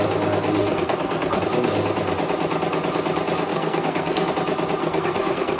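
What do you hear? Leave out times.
CNY E900 computerised embroidery machine stitching a design: the needle runs in a fast, steady rattle over the hum of its motor.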